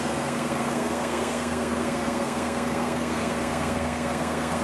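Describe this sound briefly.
A boat's outboard motor running at a steady cruising speed, a constant drone over the rush of water from the hull and wake.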